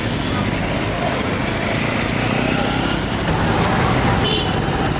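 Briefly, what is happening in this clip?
Roadside traffic on a busy city street: a steady wash of passing cars and motorbikes.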